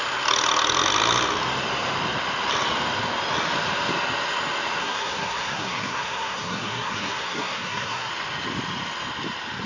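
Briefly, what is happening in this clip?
Tractor diesel engines running steadily under load as the tractors push soil with rear blades.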